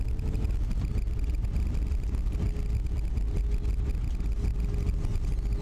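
Airliner cabin noise on the runway after landing: a loud, steady rumble of the jet engines and rolling gear, with a faint steady hum above it.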